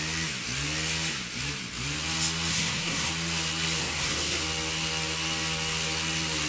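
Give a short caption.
Chainsaw running at speed.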